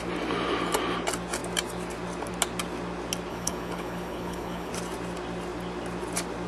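Small plastic clicks and ticks, irregular and scattered, as the sign's electrical plug is handled and pushed into its connector, over a low steady hum.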